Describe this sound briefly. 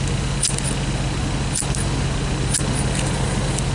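Tiny scissors snipping through a soft silicone squishy.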